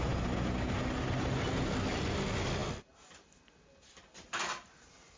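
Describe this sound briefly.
Steady city street traffic noise with several short car horn beeps.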